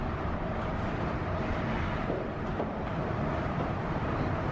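Loud, steady rushing noise with a constant hum, the ambience of a cruise ship's enclosed working deck: machinery and moving air.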